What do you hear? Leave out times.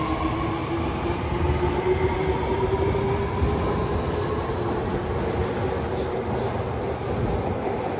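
Fukuoka City Subway 2000N-series train pulling out of the station: the inverter-driven traction motors give a steady high tone and several whines that climb in pitch as it accelerates, with the cars rumbling past and the sound fading as the train runs into the tunnel.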